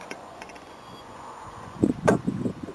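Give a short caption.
Honeybees buzzing steadily around an open hive, with several sharp knocks and clicks as wooden frames and hive parts are handled.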